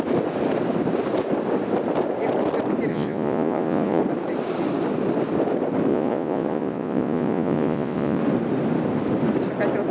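Steady wind buffeting the microphone on an open boat, over the wash of choppy sea water.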